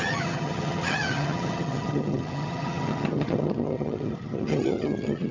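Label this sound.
excavator engine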